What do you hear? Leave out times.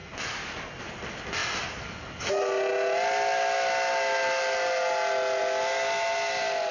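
Steam whistle of the Em 710-46, an Э-class 0-10-0 steam locomotive, sounding a chord of several tones.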